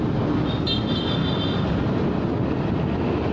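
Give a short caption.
Motorcycle engine running while riding through town traffic, with steady wind and road noise.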